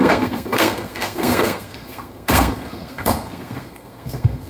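Kitchen handling noises: a few sharp knocks and clatters with a short scrape between them, as a plate and kitchenware are handled at the counter.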